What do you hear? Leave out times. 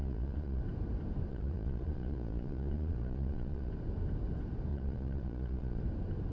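Steady low rumble of a stopped vehicle idling, with traffic passing through the intersection.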